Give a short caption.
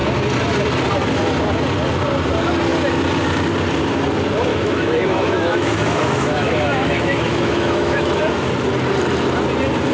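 A pack of dirt-track sport modified race cars running laps, several V8 engines layered together. Their pitch rises and falls as the cars accelerate and back off around the oval.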